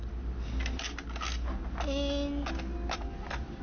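Plastic LEGO pieces clicking and clattering as they are handled, in a run of irregular sharp clicks. About two seconds in, a person's voice holds a drawn-out 'uhh'.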